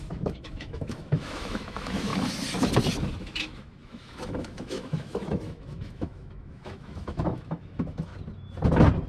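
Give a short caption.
Cardboard shipping box being opened and handled as a large cast iron Dutch oven is pulled out of it: irregular knocks and thumps of flaps and cardboard.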